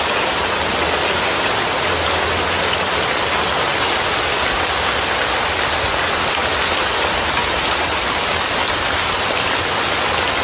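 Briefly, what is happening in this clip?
Steady rain: an even hiss with sharp ticks of individual drops scattered through it.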